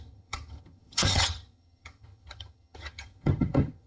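Milwaukee M18 FUEL 18-gauge brad nailer firing a nail into a wood board: one sharp snap about a second in. The tool is running on a Makita 18V battery through an adapter, and it fires normally. A few duller knocks near the end.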